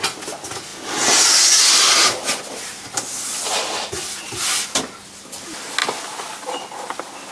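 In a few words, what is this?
wood rubbing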